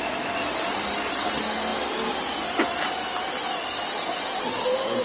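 Radio-controlled model tractor running as it pulls a loaded tipper trailer through sand, its drive giving a wavering mid-pitched whine over a steady hum. A single sharp click about halfway through.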